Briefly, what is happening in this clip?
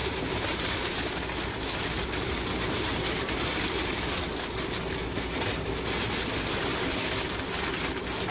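Aluminium foil crinkling and rustling continuously as it is folded and pressed tightly around a smoked pork shoulder.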